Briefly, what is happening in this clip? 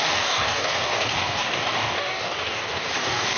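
OO gauge model trains running on the layout track, the repaired Hornby J83 0-6-0 tank loco among them.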